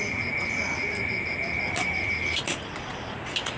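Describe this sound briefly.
Sharp clicks and snaps of a spring-loaded desoldering pump being cocked and fired while solder is cleared from the pins of a CRT TV's flyback transformer, some in quick pairs and a small cluster.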